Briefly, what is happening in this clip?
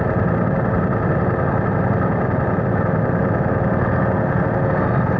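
BMW F 900 R's parallel-twin engine running faintly and steadily at low revs while the bike rolls at low speed.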